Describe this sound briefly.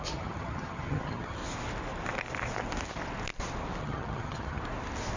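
Footsteps on an asphalt pavement over a steady background of street noise.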